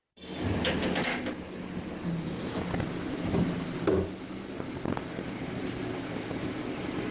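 A wok of oil heating on a gas stove: a steady hiss, with a quick run of clicks about a second in and sharp clanks of a metal spatula against the wok about four and five seconds in.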